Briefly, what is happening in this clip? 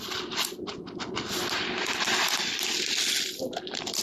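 Hands rustling and digging through a bed of small foam beads.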